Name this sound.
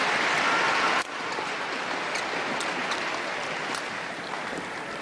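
crowd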